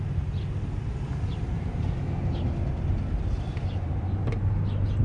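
A steady low hum, with short high chirps from small birds scattered through it.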